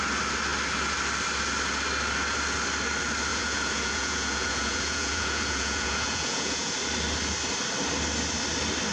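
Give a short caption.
Airbus A321neo's twin turbofan jet engines running at low ground power, a steady loud rush with high whining tones.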